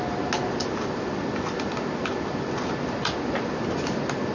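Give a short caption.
A handful of light clicks and knocks of hard plastic as a quadcopter's body is handled and a USB cable is plugged into it, over a steady low hiss.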